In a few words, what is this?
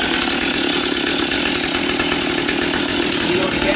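chainsaw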